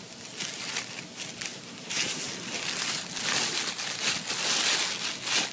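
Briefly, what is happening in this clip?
Thin plastic carrier bag crinkling and rustling on and off as a cat shifts and paws in it.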